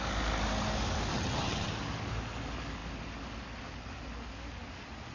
Sound effects > Vehicles
A car passing by from distance on Insinöörinkatu 23 road, Hervanta aera. Recorded in November's afternoon with iphone 15 pro max. Road is wet.
rain, Tampere, vehicle